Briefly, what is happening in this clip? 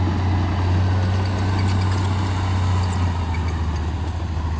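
Heavy machinery's diesel engine running at a steady speed.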